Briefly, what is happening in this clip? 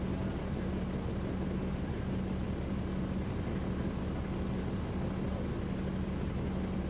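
Caterpillar C13 ACERT diesel engine of a 2009 NABI 416.15 transit bus, heard from aboard, running at a steady pace. It makes an even drone with a strong low hum that neither rises nor falls.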